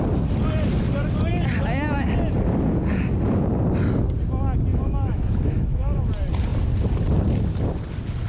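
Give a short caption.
Surf breaking and washing along a rocky shoreline while steady wind buffets the microphone.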